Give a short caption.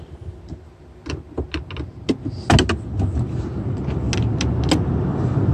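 Tools and plastic trim parts being handled around a car's gear shift lever.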